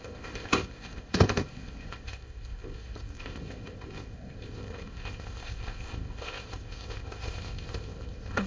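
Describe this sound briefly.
Plastic packaging bags crinkling and rustling as bagged parts are handled and lifted from a cardboard box.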